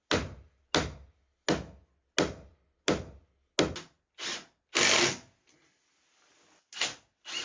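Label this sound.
carpentry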